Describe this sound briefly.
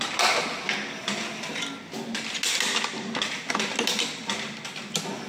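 Badminton racket being strung on a stringing machine: Gosen Ryzonic 65 string swishing as it is pulled through the frame, amid a run of sharp clicks and taps from the string, clamps and machine.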